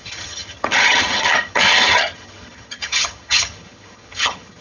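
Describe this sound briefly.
Metal filling knives scraping filler across a plasterboard wall in many short strokes, pressing it into small holes and smoothing it flat.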